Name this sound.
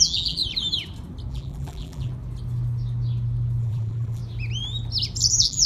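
songbird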